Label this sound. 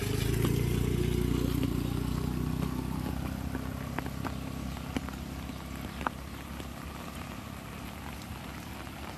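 vehicle and rain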